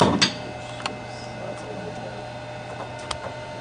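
Small handling noises on a workbench: a short cluster of sharp clicks and knocks just after the start, then a faint tick about a second in and another near the end, over a steady low electrical hum.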